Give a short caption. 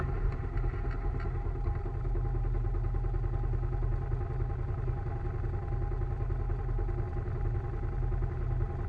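Side-by-side UTV engine idling, heard from inside the cab.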